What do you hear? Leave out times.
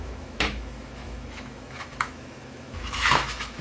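Scattered light knocks and low thuds from hands working at a craft desk: a liquid glue bottle being set down and cardstock pieces handled and pressed flat.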